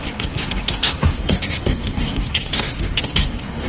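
Felt-tip pen writing on paper: faint, irregular scratching strokes.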